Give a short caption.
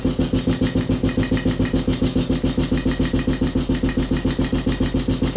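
Homemade free-piston Stirling engine, built from glass syringes with a magnet-levitated power piston, running with a fast, even beat of knocks as it runs down on its remaining heat after the flame is taken away.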